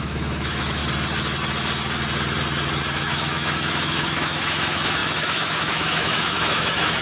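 Enstrom light helicopter running on the ground with its main rotor turning: a steady engine and rotor drone that grows fuller about half a second in, as the helicopter lifts into a low hover near the end.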